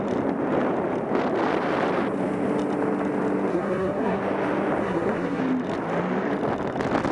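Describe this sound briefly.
Sea-Doo RXP-X personal watercraft's supercharged engine revving up and down as it runs over and jumps boat wakes, the pitch dipping and climbing again several times. Wind and spray rush over the microphone throughout.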